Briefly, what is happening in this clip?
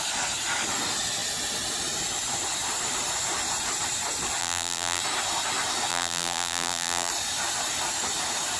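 Oxy-fuel torch flame hissing steadily while it heats a steel bolt to cherry red.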